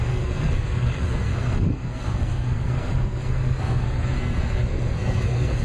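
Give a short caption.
Double-stack intermodal well cars loaded with containers and trailers rolling past, a steady rumble and clatter of steel wheels on the rails.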